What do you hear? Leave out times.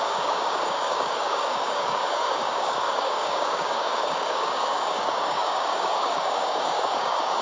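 Womb sound played to soothe babies: a steady, even whooshing hiss with no heartbeat or other beat in it.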